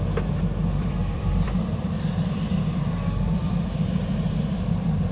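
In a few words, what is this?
backhoe loader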